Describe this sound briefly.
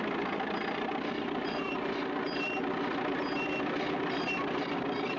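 Road roller engine running steadily, with short high squeaks repeating irregularly over it.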